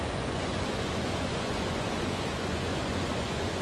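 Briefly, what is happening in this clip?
Steady rush of a rocky mountain stream flowing below.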